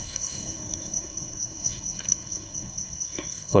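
A cricket's faint, steady high-pitched trill in an otherwise quiet room, with a man's voice starting again just before the end.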